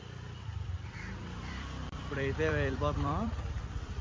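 Honda motor scooter's small engine running as it rides up close, a steady low rumble that gets louder about halfway through, with a voice calling out over it.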